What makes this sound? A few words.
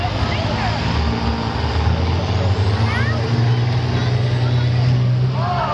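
bus engine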